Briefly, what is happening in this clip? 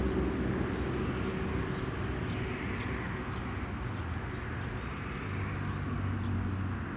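Outdoor ambience.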